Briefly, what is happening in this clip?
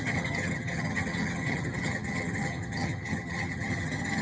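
1968 Plymouth Satellite's 400 big-block Mopar V8 with a Hughes Engines Whiplash cam, idling steadily through 1 7/8-inch headers and Flowmaster 50 Series mufflers.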